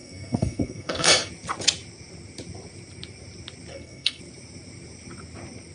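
A few small sharp clicks and snaps from a G-Shock DW-6600 watch being reassembled by hand, as the module and case parts are pressed into place. The loudest click comes about a second in, another follows shortly after, and a single sharp click sounds a little past the middle.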